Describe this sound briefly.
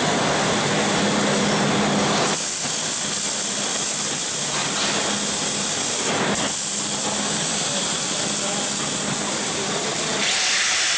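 MIG welding arc crackling and hissing steadily over a low hum, stopping briefly a few times as the torch is lifted.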